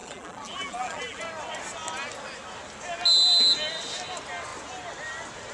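Sideline chatter of several voices, cut through about three seconds in by one short, loud, high whistle blast: a referee's whistle.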